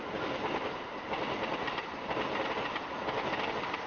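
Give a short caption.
A train running past on the rails, its wheels clacking steadily over the rail joints.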